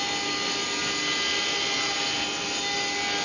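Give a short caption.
CF-DZ1625ATC1 CNC wood router's spindle cutting a ring out of a wooden panel.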